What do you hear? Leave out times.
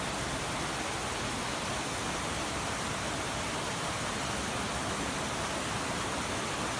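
Torrential rain pouring down with floodwater rushing through the street: a steady, even rush of water that does not let up.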